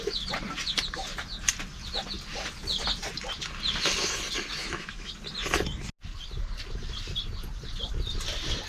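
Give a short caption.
Chickens clucking amid many short, high chirps.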